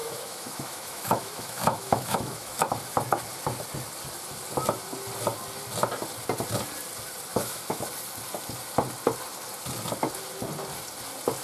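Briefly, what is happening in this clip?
Minced beef frying in a pan with a steady sizzle, over which frequent sharp knocks and clicks keep coming throughout.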